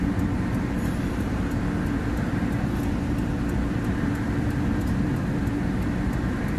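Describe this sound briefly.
Steady low rumble of a stationary car's cabin heard through a dashcam.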